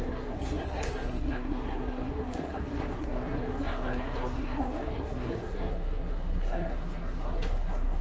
Espace Médical les Marines, Grosseto-Prugna, France - the boat 01
Welcom on board
Captation ZOOM H6
28 July 2022, ~18:00